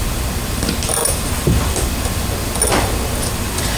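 A few light metallic clicks as small precision shims are handled and dropped onto the bolts of a CNC router gantry plate, the loudest a little over a second in.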